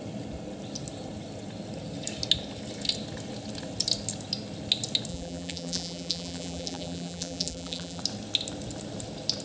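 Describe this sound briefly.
Battered chicken drumsticks deep-frying in hot oil: a steady bubbling hiss with scattered crackles and pops.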